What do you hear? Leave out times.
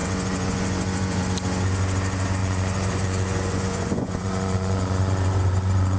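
Toyota 4A-GE twin-cam four-cylinder engine idling fast and steadily, its note shifting a couple of times.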